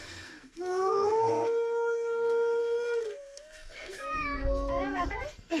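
An animal howling: one long, steady-pitched howl lasting a couple of seconds, then a run of shorter calls that swoop up and down.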